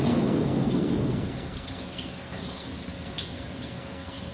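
Sliding enclosure doors of a Haas CNC mill rolling open with a low rumble for about a second and a half, then a steady hiss with a faint steady hum from the machine.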